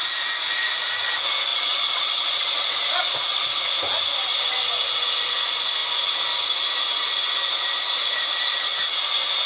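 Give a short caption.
Large vertical band saw running and ripping a timber plank lengthwise, a steady loud hiss of the blade through the wood.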